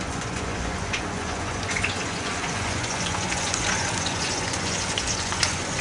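Cut okra being tipped into hot mustard oil in a kadai, the oil sizzling and crackling steadily with a few sharp pops; the crackle grows brighter about halfway through as more okra goes in.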